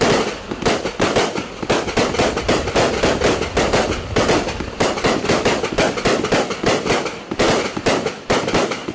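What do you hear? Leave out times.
Happy Family 'Double Trouble' 120-shot, 1000-gram firework cake firing.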